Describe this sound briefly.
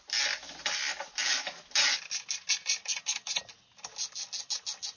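Hand ratchet wrench clicking in quick runs as bolts are tightened, with a few single knocks between the runs.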